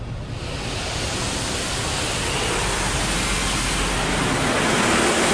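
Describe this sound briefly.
Belanger Kondor KL2 car wash spraying its spot-free rinse water over the car, heard from inside the cabin.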